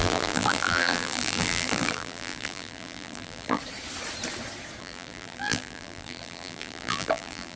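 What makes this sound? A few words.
banana harvesting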